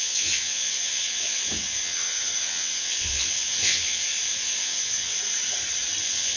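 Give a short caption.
Bathroom sink tap running steadily, with a few faint splashes of rinsing.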